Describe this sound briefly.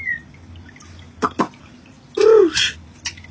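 Caged kacer (magpie-robin) giving scattered short, sharp call notes and clicks.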